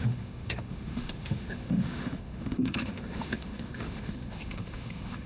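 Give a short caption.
Water splashing and lapping at the side of a small boat as a big hooked lingcod is landed, with scattered knocks and clicks against the hull.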